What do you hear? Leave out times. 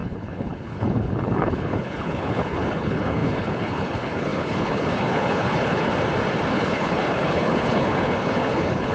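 Ocean surf breaking and washing up a shallow beach, mixed with wind buffeting the microphone as a steady rushing noise.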